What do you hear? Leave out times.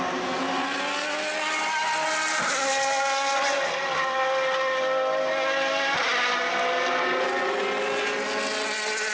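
Engines of GT endurance race cars running hard through a curve one after another, several engines overlapping. Their pitch climbs and drops back repeatedly as they shift gears.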